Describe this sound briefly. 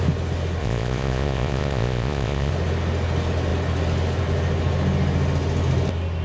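An engine running steadily with a low, even hum, and faint voices in the background.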